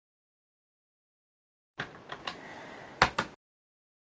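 Dead silence, then from about halfway through a few faint clicks and taps as hands handle a mini PC's bottom cover and its screws, ending in two sharper clicks in quick succession.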